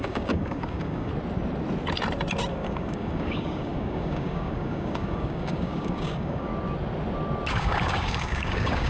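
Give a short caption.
Kayak paddle strokes splashing in river water, with wind rumbling on the microphone.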